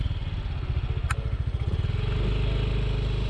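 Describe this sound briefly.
Small automatic motor scooter running at low speed, its engine hum mixed with wind buffeting the microphone as it rides.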